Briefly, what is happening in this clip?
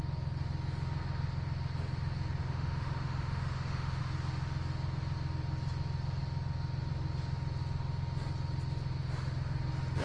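A farm machine's engine running steadily at an even speed, with a faint steady whine above the engine note.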